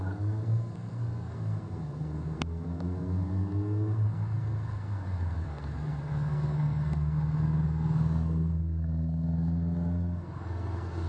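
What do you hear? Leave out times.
Motor vehicles passing on the street.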